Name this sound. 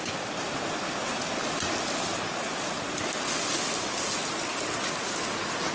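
hoe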